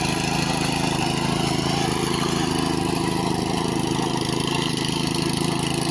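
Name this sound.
power tiller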